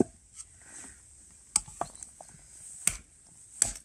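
A large knife chopping into frozen hazel sticks resting on a log: five sharp woody knocks at uneven gaps of about a second.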